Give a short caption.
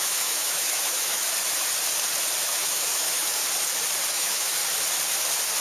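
Fast-flowing river rushing and churning around rocks: a steady, loud rush of water.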